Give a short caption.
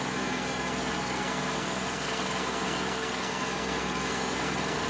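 Kubota B2140 compact tractor's diesel engine running steadily under load as it pulls a rotary tiller through paddy mud.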